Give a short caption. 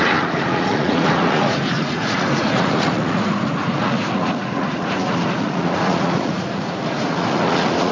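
Twin rear-mounted jet engines of a Gulfstream business jet on final approach, touchdown and landing roll: a steady rush of jet noise with a high whine.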